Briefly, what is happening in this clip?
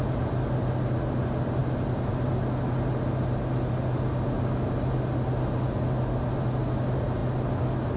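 Cessna 208 Caravan's Pratt & Whitney PT6A turboprop engine and propeller heard from inside the cockpit in cruise descent: a loud, steady deep drone with a thin high whine over it.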